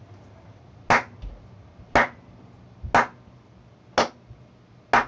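One person clapping slowly: five single hand claps about a second apart, the first almost a second in.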